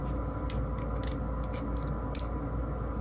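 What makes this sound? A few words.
fidget toy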